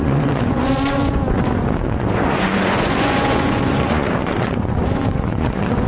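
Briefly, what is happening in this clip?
Drone propellers buzzing steadily, the pitch wavering up and down as the drone manoeuvres, with wind noise.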